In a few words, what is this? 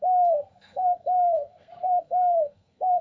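dove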